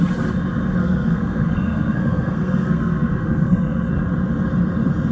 Sound effects > Vehicles
final bus 26
bus, finland, hervanta